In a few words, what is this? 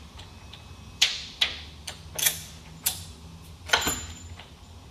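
metal hardware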